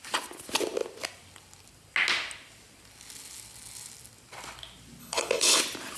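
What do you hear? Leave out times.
Small clear plastic jar of foam beads being handled: its soft orange cap is worked off and back on, and the beads rattle and spill out. Three short bursts of rustling and clatter, the last the loudest, with a sharp snap.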